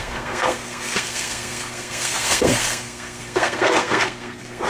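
A plastic scoop digging and sifting through cat litter in a plastic litter box: gritty scrapes and rattling of the litter grains, with a few sharper knocks of the scoop against the box, the loudest about two and a half seconds in.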